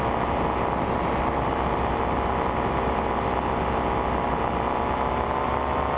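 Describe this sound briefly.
A paramotor's engine and propeller run steadily in flight, heard up close.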